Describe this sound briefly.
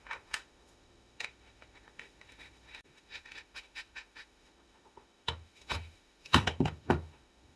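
Metal fittings and the wooden base board of a hand-crank coffee grinder being handled and set down during reassembly: a scattered run of sharp clicks.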